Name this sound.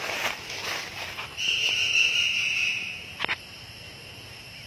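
footsteps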